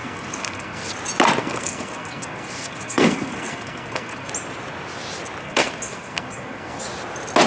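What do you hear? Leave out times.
Heavy fireman's axe chopping into and splitting hardwood firewood rounds.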